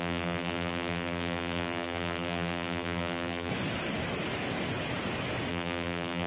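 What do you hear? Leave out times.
Steady rush of a waterfall, an even wash of falling water with no other sound.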